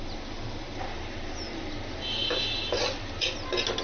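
Steel spoon stirring and scraping cooked sweet potato greens in a black metal karai, with several sharp clinks of the spoon against the pan in the second half, over a steady low hum.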